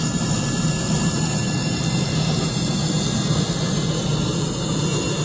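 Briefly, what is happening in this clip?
Small ultrasonic cleaner running while a small DC motor pump circulates liquid through its tubing: a steady whir and hiss with several high whining tones.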